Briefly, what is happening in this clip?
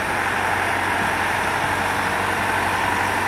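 Engine of a mobile boat hoist (travel lift) running steadily as it drives along carrying a fishing boat in its slings.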